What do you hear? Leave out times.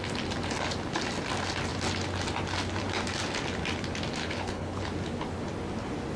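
Clear plastic bag crinkling and rustling as it is handled, in irregular small crackles.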